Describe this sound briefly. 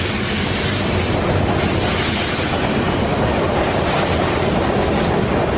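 Freight cars rolling past on a curve: a steady rumble of steel wheels on the rails with scattered clicks and clatter, and thin wheel squeal at times.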